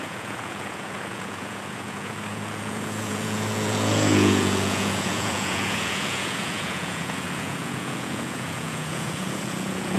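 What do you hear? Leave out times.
Steady rain falling on the street, with two motor vehicles passing on the wet road.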